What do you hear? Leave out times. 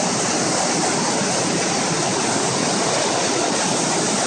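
Rogue River whitewater rushing over the rocks of Rainie Falls: a steady, unbroken rush of water.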